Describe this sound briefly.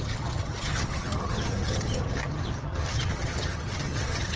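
Dry banana leaves and banana fibre rustling and crackling as a leaf-wrapped heap of plantain is tied up by hand, over a steady low rumble.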